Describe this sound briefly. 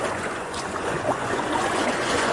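Ocean surf.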